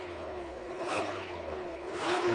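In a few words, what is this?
car exhaust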